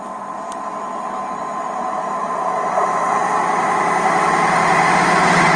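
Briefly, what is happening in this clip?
Locomotive-hauled passenger train with double-decker coaches approaching and running in alongside the platform.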